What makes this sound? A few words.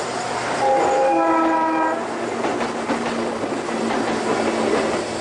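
train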